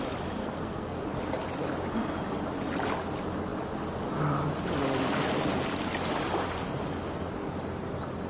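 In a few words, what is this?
sea waves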